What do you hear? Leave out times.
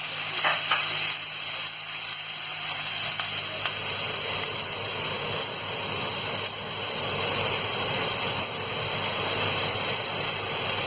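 Boneless leg of lamb searing in a hot ridged grill pan.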